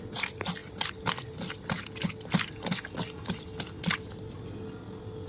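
Raw tengra catfish coated in turmeric and salt being mixed by hand in a stainless steel bowl: a run of wet squelches and clicks, about three a second, stopping a little past four seconds in.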